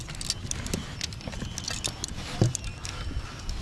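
Fishing gear being handled: many light metallic clicks and clinks and a few soft knocks, over a low rumble of wind on the microphone.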